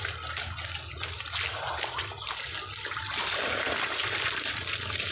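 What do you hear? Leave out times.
Water from a garden hose pouring over a person's head and body, a steady splashing spatter.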